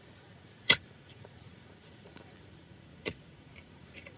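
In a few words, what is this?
pickaxe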